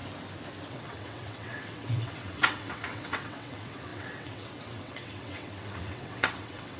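A few sharp clicks and taps of handling at an aluminium cooking pot as fried onions (birista) are put onto the biryani masala, the loudest about two and a half seconds in and another near the end, over a faint steady hiss.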